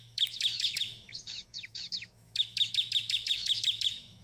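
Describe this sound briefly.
Ciblek (bar-winged prinia) singing hard.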